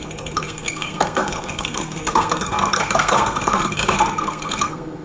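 A metal fork beating an egg in a small bowl: a rapid, uneven run of light clicks and taps of the fork against the bowl, stopping about four and a half seconds in. The egg is being lightly beaten for an egg wash.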